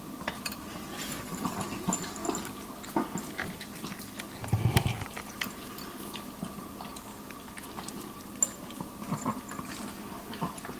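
Maltese dogs eating dry kibble: crunching and a scattering of small clicks as teeth and muzzles knock against clear food bowls in a raised feeding stand, with a louder clatter about four and a half seconds in.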